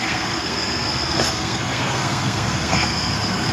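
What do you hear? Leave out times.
Steady, high-pitched insect trill, of the kind crickets make, running without a break over low background hiss.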